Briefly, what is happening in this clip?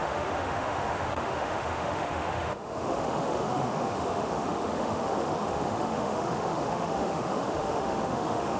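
Steady rushing noise of airflow and jet engines, heard from inside an aerial refuelling tanker in flight.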